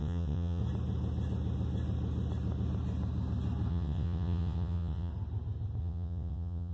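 Chevy pickup truck engine idling steadily in neutral, with the driveshaft still turning the raised wheel, which the owner says shouldn't spin in neutral. The engine's low pulsing becomes more distinct about four and a half seconds in.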